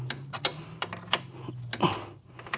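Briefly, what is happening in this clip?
Irregular sharp clicks and light metallic ticks of a spanner working the screws that hold a tractor bonnet in place, over a steady low hum.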